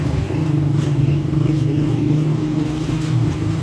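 An engine running steadily at idle, a low even hum with its overtones.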